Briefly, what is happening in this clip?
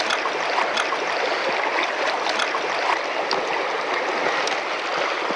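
Shallow river riffle rushing steadily over stones, with faint ticks now and then.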